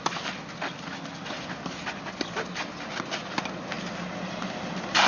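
Tennis serve on a clay court: a sharp racket-on-ball strike right at the start, then scattered light knocks of ball bounces and footsteps on the clay. A brief, loud rush of noise comes near the end.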